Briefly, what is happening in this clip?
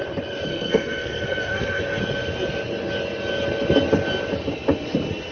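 Track-guided ride car running along its guide rail, a steady rumble with a thin high whine that keeps cutting in and out. A few sharp knocks sound as it goes.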